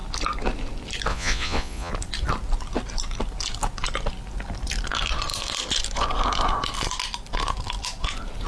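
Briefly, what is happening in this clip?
Close-up eating sounds of raw spiny lobster meat: biting and chewing, with frequent short clicks and crackles from the tail shell as the meat is pulled out of it.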